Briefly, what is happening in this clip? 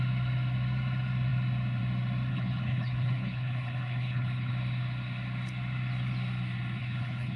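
Diesel engines of a John Deere 5090M and a Fiat 1380 DT tractor running steadily under heavy load, each pulling a reversible plough through wet, muddy soil.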